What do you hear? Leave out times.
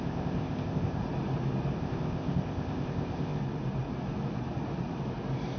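Steady cabin noise of a Boeing 717 in flight: rushing airflow over a low, even drone from its two rear-mounted Rolls-Royce BR715 turbofan engines.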